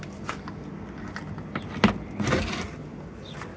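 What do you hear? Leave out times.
Clicks and knocks of a small metal latch and the plywood door of a homemade bicycle camper as the door is opened and later shut.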